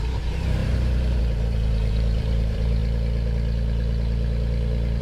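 2022 Toyota Tacoma engine just after start-up, breathing through a new MBRP aluminized-steel turn-down cat-back muffler: the revs settle within the first second or so into a steady idle.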